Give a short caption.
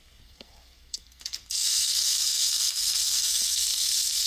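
Small cordless electric screwdriver unscrewing a screw from the plastic back of an all-in-one PC. The bit clicks into the screw head.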